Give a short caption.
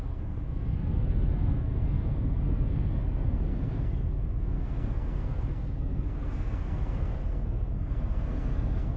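Sailboat motoring under its inboard engine, a steady low hum.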